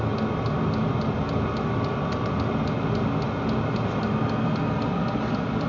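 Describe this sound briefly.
Vevor 8 kW diesel air heater running at a steady level.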